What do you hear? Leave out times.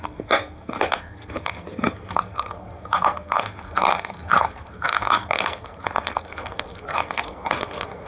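Close-miked crunching and chewing of a dry, chalky pink bar: many sharp, crisp crunches coming in clusters between quieter chewing.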